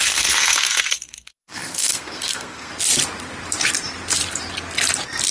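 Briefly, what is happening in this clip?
Slime squeezed and kneaded by hand, crackling and squishing.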